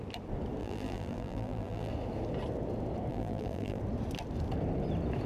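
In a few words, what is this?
wind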